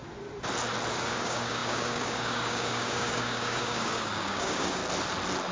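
Wind rushing over an onboard camera on a foam RC glider in flight, under the steady hum of its nose-mounted DT750 brushless outrunner motor on a 3S battery. It starts abruptly just under half a second in, and the motor note changes about three and a half seconds in.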